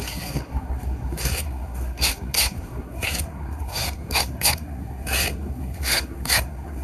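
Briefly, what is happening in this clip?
Steel brick jointer being drawn along fresh mortar joints in a brick wall, tooling them: many short, gritty scraping strokes, often several in quick succession, over a steady low rumble.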